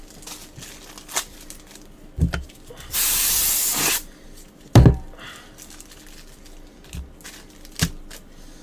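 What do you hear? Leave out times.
Trading cards and their packaging being handled on a table.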